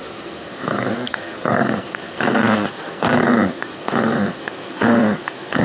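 Chihuahua puppy play-growling while mouthing a person's hand: a string of short growls, each falling in pitch, about one a second, starting about half a second in.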